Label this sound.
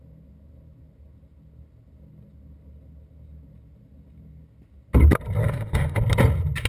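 RC car crash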